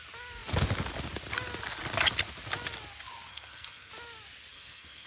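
Red-breasted parakeets giving a series of short, faint chirping calls, with a brief rustle about half a second in.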